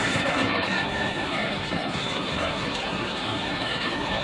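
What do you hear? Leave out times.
Steady, loud machinery noise from a steel bar hot-rolling line, with the induction furnace and the powered roller conveyor running.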